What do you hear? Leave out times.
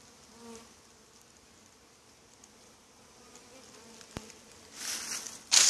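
Honeybees of a swarm buzzing faintly.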